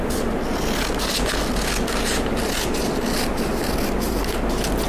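Large dressmaking shears cutting through pattern paper: a run of irregular crisp snips with the paper rustling.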